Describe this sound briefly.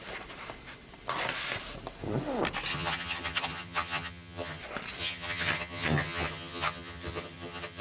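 Cardboard LP record sleeve being handled and moved about in the hands, giving irregular rustling, scraping and crackling with small clicks.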